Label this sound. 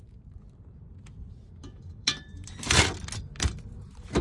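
cordless ratchet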